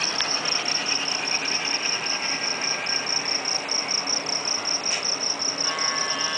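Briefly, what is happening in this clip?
Sound from the HO-scale GP9's Tsunami decoder playing through the model's small speaker.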